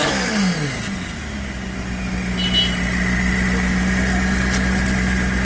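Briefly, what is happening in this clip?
Ferrari 488's twin-turbo V8 idling steadily.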